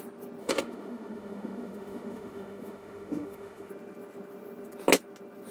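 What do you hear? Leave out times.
A sheet of scrapbook paper is handled and snipped with scissors.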